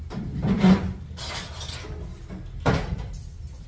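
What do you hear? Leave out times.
Kitchen handling noises.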